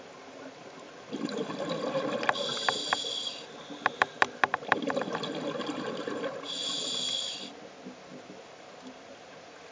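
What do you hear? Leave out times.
Scuba diver breathing through a regulator underwater, heard close.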